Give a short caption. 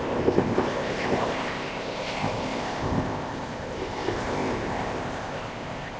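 Small surf breaking on a sandy shore.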